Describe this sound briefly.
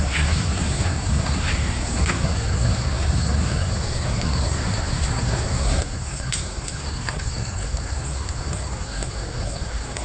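A cricket chirping steadily at night.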